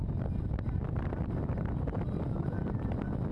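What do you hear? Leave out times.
Steady wind noise on the microphone of a camera on an open boat at sea, a constant low rumble with no clear engine pitch in it.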